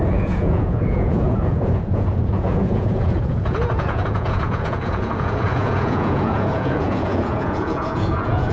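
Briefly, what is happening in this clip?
Big Thunder Mountain Railroad mine-train roller coaster running along its track with a steady loud rumble and rush of wind on the microphone. Riders' voices and shouts come through over it.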